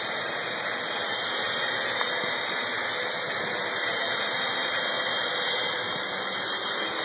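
Steady high whirring hiss of a HOOT micro electric coaxial RC helicopter's motors and rotors in flight, with one faint click about six and a half seconds in.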